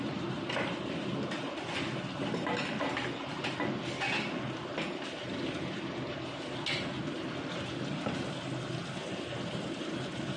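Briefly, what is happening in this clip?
Bamboo shoots and beef simmering in a covered pan under a glass lid, a steady bubbling hiss.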